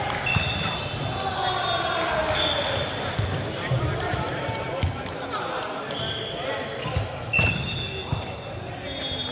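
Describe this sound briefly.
Indoor volleyball in an echoing sports hall: athletic shoes squeak briefly and often on the wooden court. The ball thuds as it is bounced and hit, and players call out to each other.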